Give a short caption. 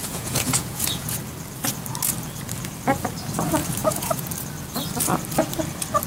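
Backyard hens clucking and calling.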